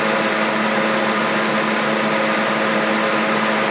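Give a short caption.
Steady low electrical hum with a constant hiss over it, unchanging throughout: background noise of the recording.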